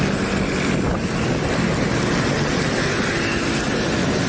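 Motor scooter riding at speed on a wet road: a steady engine hum under a constant rush of wind on the microphone and road noise.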